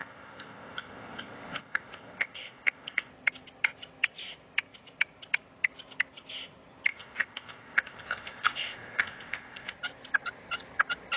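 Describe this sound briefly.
Red-legged partridge decoy calling from its cage.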